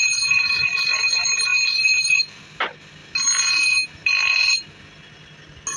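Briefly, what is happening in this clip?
Steel adze blade ground on a bench grinder's abrasive wheel: a high ringing screech each time the blade is pressed to the wheel.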